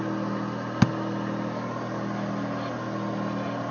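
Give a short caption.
An engine idling steadily, with a slow regular pulse in its hum.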